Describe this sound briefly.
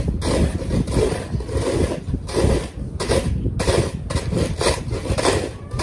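Snow being dug and scraped.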